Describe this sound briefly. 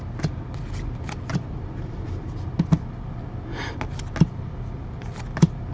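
2020 Panini Legacy football trading cards being flipped through by hand, one after another: a string of short, irregular clicks over a steady low hum.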